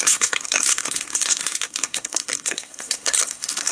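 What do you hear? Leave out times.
Plastic pouch of a gel cleaner crinkling and crackling as it is squeezed and worked to get the sticky gel out, a dense run of sharp crackles.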